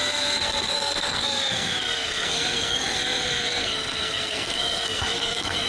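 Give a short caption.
Electric motor and gearbox of a scale RC crawler truck whining as it drives.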